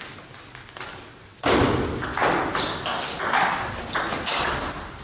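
Table tennis rally: the celluloid ball clicking off bats and table in a large hall. About one and a half seconds in, a much louder stretch of rough noise breaks in and runs for several seconds.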